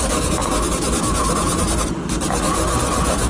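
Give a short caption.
Red Conté crayon hatching shadows on sketchbook paper: faint, fast, even scratching of quick strokes.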